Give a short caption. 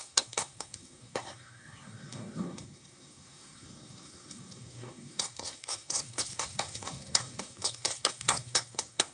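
Steel spoon stirring and scraping in a hot aluminium pan, making rapid metal clinks over a faint sizzle of chopped pieces frying in oil: the tempering for the dal.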